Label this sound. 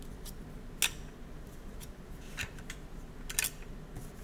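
plastic game tiles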